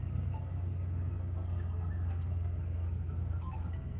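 Steady low engine and road rumble inside a moving vehicle's cabin.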